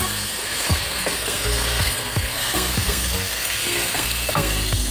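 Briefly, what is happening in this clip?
Chicken hearts sizzling as they hit hot oil with fried onions and curry in a stainless steel frying pan.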